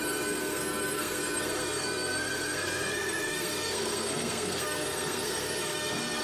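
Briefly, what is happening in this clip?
CNC router spindle whining steadily while its cutter carves a wooden column turning on the rotary axis, with continuous cutting noise. The level holds even throughout.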